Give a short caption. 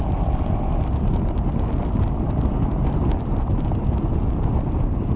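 Exhaust of a 2011 Mercedes-Benz G55 AMG's supercharged 5.4-litre V8 cruising at steady highway speed, picked up right beside the side-exit exhaust: a deep, steady drone that holds an even level throughout.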